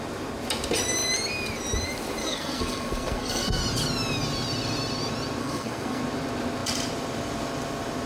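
Shop's glass front door squeaking on its hinges as it is pushed open and swings shut, with a click as it is opened and a sharp thump as it closes.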